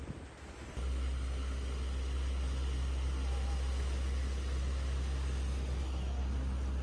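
Suzuki 140 outboard motor running steadily under way, a constant low drone, with water rushing from the wake. About half a second in, the drone steps up louder and stays even.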